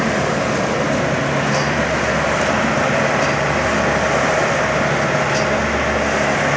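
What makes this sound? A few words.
combine harvester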